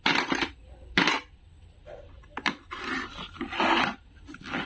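Hands handling wooden and plastic toy play-food pieces: about six short scraping and rubbing noises, spaced unevenly.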